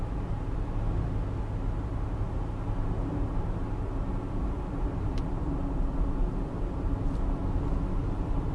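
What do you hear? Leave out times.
Car driving, heard from inside the cabin: a steady low rumble of engine and road noise.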